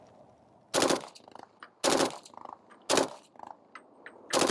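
M2 carbine firing .30 Carbine in full auto: four short bursts of two or three rounds each, spaced about a second apart.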